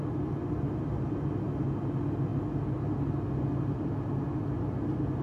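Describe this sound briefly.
Steady drone of a Boeing 757-300's Pratt & Whitney PW2043 turbofan engines, heard inside the passenger cabin over the wing during the climb.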